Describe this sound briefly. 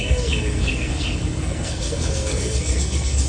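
Birds calling: a long run of short, wavering low notes repeats throughout.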